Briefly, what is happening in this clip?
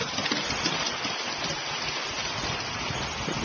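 A dog running over wooden boardwalk planks.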